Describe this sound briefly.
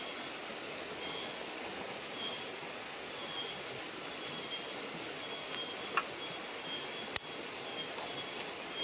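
Sticks and twigs being laid into a small folding steel wood stove, giving a handful of sharp clicks and knocks.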